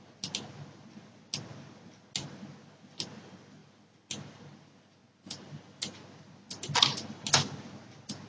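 Computer mouse clicking faintly, each click setting an anchor point of a pen-tool path. Single clicks come about once a second, with a quick cluster about six and a half to seven and a half seconds in.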